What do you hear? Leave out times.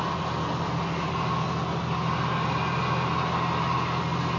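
Steady engine and road drone inside a vehicle's cab driving at highway speed, unchanging throughout.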